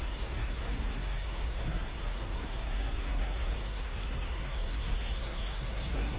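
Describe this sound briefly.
A small songbird singing three short phrases of quick, high, falling chirps, over a steady outdoor hiss.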